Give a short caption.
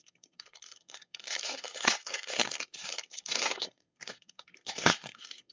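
A sealed trading card box being torn and opened by hand: irregular bursts of tearing and crinkling packaging.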